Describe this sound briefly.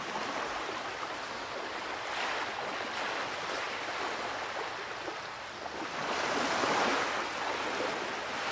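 Ocean surf: waves washing in and drawing back.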